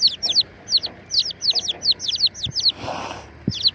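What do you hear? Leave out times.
Several young chicks peeping.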